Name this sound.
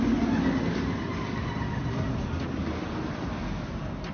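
roller coaster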